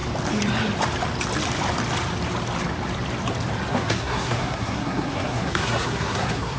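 Pool water sloshing and lapping as children swim, with small splashes now and then.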